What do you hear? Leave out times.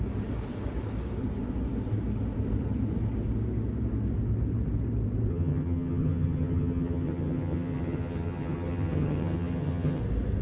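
Bus engine droning steadily with road and wind noise, heard from inside the cabin while cruising on a highway.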